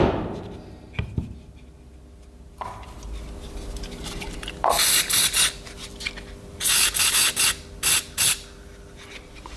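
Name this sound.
sandpaper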